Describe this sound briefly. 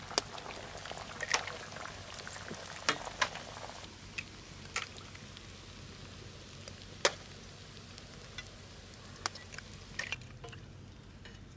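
Eggs frying in hot oil on a large pan among fried Manila tamarind, onions and green chillies.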